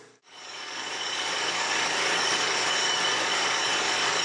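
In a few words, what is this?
metal lathe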